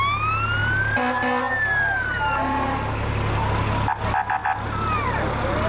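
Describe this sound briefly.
Fire truck sirens.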